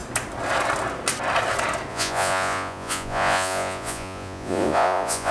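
Small magnetic balls clicking together and scraping as they are pushed into place. Sharp clicks come every second or so, between rough rolling and rubbing noises.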